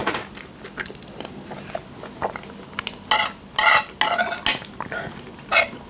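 Metal spoon scraping and clinking against a ceramic bowl while scooping food. A few short scrapes come in the second half, with one sharp clink a little under five seconds in.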